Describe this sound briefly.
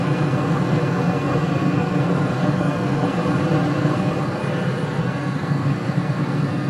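Trane commercial rooftop HVAC unit running in heating mode, its blowers and gas burners firing: a loud, steady mechanical hum.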